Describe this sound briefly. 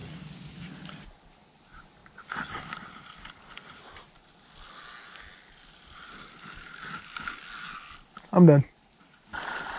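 Spincast fishing reel being cranked, a whirring gear sound in stretches with short pauses.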